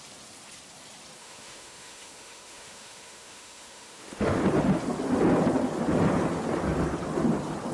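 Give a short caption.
Thunderstorm: steady heavy rain with three peals of thunder.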